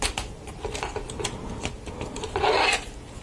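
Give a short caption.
Plastic LEGO Technic parts clicking and rubbing in the hands as pins, axles and beams are fitted together, with sharp clicks throughout and a few louder scraping bursts.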